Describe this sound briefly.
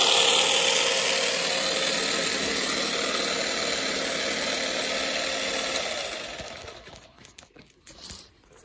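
Parkside X20V cordless pole tool's electric motor and cutting head running unloaded on an AX Power 20V battery: a click at switch-on.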